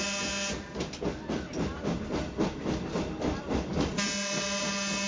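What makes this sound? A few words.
trolley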